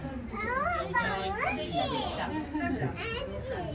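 Children's voices chattering and calling out, mixed with other people talking.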